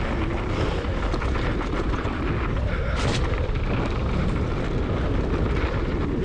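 Mountain bike descending a dirt trail at speed: steady wind rush on the microphone over the noise of tyres on dirt and constant small rattles over bumps. A brief, higher hiss cuts through about halfway.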